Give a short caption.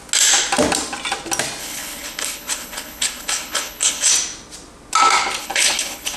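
Ratchet wrench clicking in short runs, with small metal clinks, as the bolts holding the transmission to the engine are undone.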